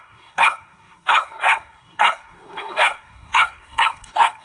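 Puppy barking over and over, about ten short, high, sharp barks at roughly two a second.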